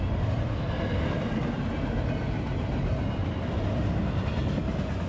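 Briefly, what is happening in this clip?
Double-stack intermodal freight cars rolling past at speed close by: a steady, loud rumble of steel wheels on rail that holds even throughout.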